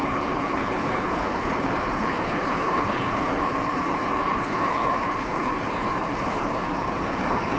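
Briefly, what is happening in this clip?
Nagoya City Subway Tsurumai Line train running in the tunnel between stations, heard from inside the car: a steady rumble of wheels and running gear with a faint thin whine.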